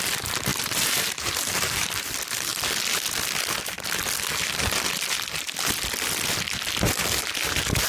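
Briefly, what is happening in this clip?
Thin, shiny red plastic being crumpled and crinkled close to the microphone.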